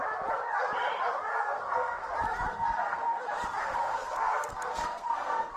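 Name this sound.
hounds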